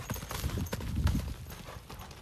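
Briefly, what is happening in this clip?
Quarter horse running loose, with irregular dull hoofbeats on soft turf and dirt.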